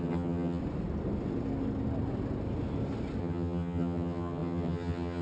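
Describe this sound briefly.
Steady rumble and rush of water churning up into the Gatun Lock chamber as it fills, with a steady low hum underneath.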